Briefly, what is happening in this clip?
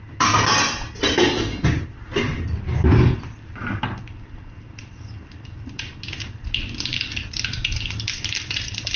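Metal utensils clinking and knocking against a small pan and a steel bowl during tempering of mustard seeds in hot ghee.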